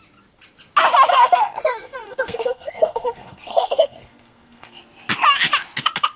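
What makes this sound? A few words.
baby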